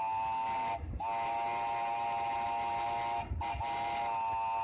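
Steam locomotive's chime whistle blown in three blasts, a loud chord of several close tones. A first blast ends about a second in, a long blast follows, and a third starts after a brief break about three and a half seconds in.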